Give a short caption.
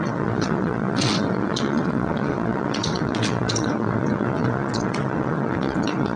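Someone chewing food, with scattered light clicks and scrapes of a plastic fork and spoon against a plastic meal tray, over a steady low background hum.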